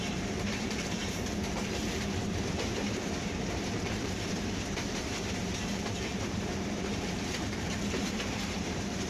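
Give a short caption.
Inside the cab of a moving Hitachi-built PHA-20 diesel-electric locomotive: a steady, loud mix of engine noise and wheels running over the track.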